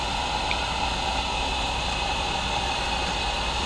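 Portable propane heater burning with a steady hiss, under a faint low hum.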